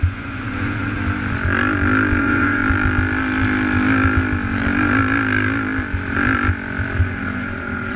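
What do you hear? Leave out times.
Race quad's engine heard from on board, revving up and dropping off with the throttle as it is ridden hard over a dirt track, with short knocks and clatter here and there.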